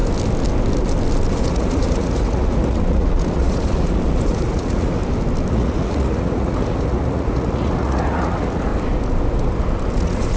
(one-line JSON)
{"title": "Punnetts Town, UK - Gusty Wind, Icy Snow", "date": "2017-01-12 19:20:00", "description": "First snow of Winter 16/17 with wind gusting. Tascam DR-05 placed on fence post with wind muff using internal microphone.", "latitude": "50.96", "longitude": "0.31", "altitude": "130", "timezone": "GMT+1"}